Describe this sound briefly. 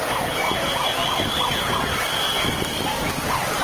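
Crowd of marchers walking and chattering in the street.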